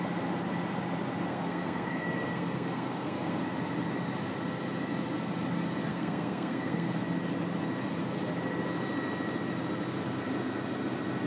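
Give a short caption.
Helicopter engine and rotor noise heard from inside the cabin in flight: a steady, loud drone with a thin, high whine held over it.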